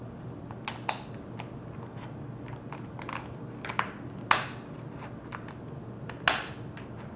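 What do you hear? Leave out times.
Kitchen shears cutting through the hard shell of raw lobster tails: a series of sharp crunching snips at irregular intervals.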